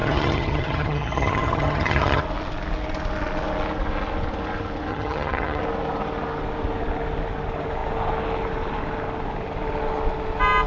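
A group of small piston helicopters, mostly Rotorway kit helicopters, flying overhead together, their engines and rotors making a steady mingled drone. A short high tone sounds once near the end.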